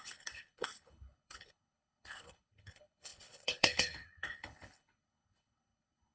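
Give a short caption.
A metal spoon scraping and knocking against a small steel bowl as chopped leaves are scraped out, a run of irregular clinks and short scrapes.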